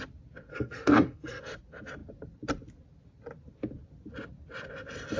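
Hobby knife blade scoring clear plastic: several short scratching strokes with small clicks between, the loudest about half a second in.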